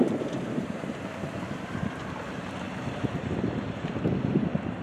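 A car drives past close by at the start, its tyre noise the loudest sound, fading within about half a second. Then the steady rumble of the last cars of a double-stack intermodal freight train rolling away, with wind on the microphone.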